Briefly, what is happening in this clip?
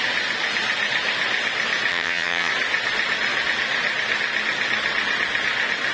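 Band sawmill running, its blade cutting lengthwise through a large log: a steady mechanical hiss with a high whine.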